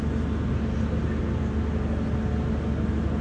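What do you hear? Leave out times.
Steady low electrical hum with hiss, the room tone of a mosque's sound system.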